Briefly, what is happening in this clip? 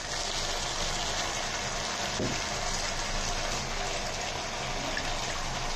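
Sliced vegetables sizzling steadily in a pan with a little liquid sauce.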